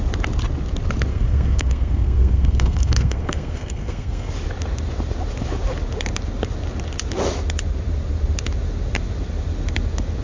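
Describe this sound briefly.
Small campfire of sticks burning, crackling with frequent sharp pops over a low steady rumble.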